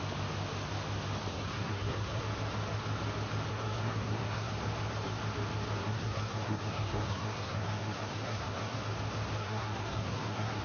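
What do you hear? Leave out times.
Motor launch under way at steady speed: a constant low engine hum beneath a loud, even rush of churning wake water and wind.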